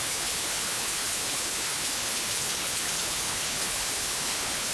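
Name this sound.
static noise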